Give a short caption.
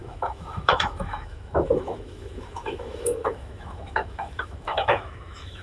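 Laptop keyboard keys being pressed: a dozen or so light clicks and taps at an irregular pace, a few with a short rustle.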